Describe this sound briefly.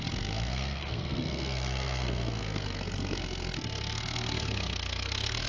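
Kubota compact tractor's diesel engine working hard as its front blade pushes soil.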